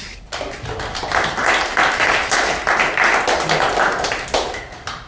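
Small audience applauding, many hands clapping, starting just under half a second in and dying away about a second before the end.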